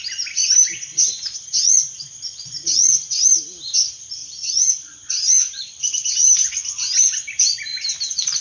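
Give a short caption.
Small birds chirping.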